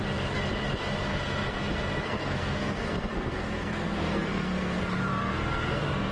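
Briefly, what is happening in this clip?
Snowmobile engine running steadily under load as the machine climbs a snowy slope, heard from the rider's seat.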